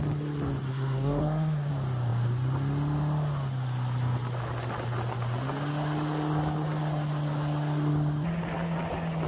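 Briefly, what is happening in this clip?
Mercury outboard motor driving a water-jet boat at speed, its pitch dropping and climbing again several times as the throttle is eased and opened, over a steady hiss.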